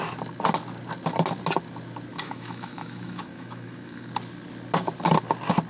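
Light clicks and taps in short clusters, about a second in, again around a second and a half, and loudest near the end, over a faint steady low hum.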